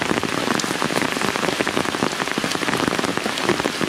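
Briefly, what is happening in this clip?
Steady rain falling on surfaces: an even hiss dotted with many small drop impacts.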